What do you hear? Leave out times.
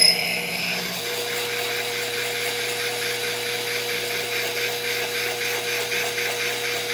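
Motorized sharpening hone running with its disk spinning, a steady motor hum.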